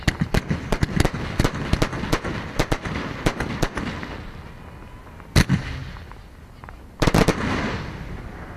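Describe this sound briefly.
Aerial firework shells launching and bursting: dense volleys of sharp bangs and crackling that ease off and start again several times.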